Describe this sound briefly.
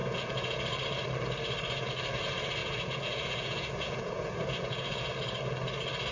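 Steady hiss with a low hum and no speech: the background noise of an old, worn television soundtrack.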